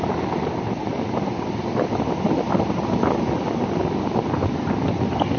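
Wind buffeting the microphone in a steady, uneven rush while riding on the roof of a moving jeepney, with the vehicle's road noise underneath.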